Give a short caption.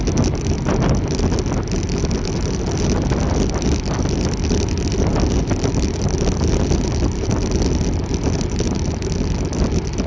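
Steady wind rush and road noise from a road bike ride, with wind buffeting the camera's microphone.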